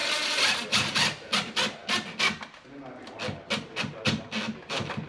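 Cordless drill driving a screw: the motor runs steadily for about a second and a half, then a quick series of sharp clicks follows.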